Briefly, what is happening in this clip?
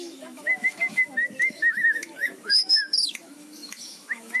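Oriental magpie-robin (kacer) singing.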